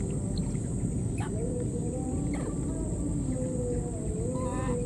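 Outdoor ambience: a steady high insect drone over a low rumble, with a few short chirping calls and faint wavering tones now and then.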